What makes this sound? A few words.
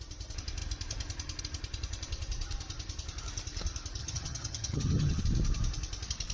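engine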